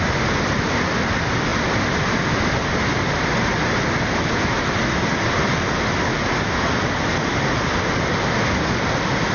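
A swollen, muddy river in flash flood (kepala air) rushing over boulders: loud, steady rushing of churning rapids, dipping briefly near the end.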